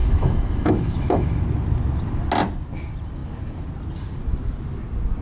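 Pipe wrench knocking and clicking against a loose roof-fixing screw on the ridge cap as it is gripped and turned. There are a few sharp knocks, the loudest about two seconds in with a brief metallic ring.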